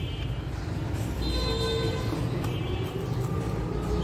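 Road traffic rumbling with several short vehicle horn toots.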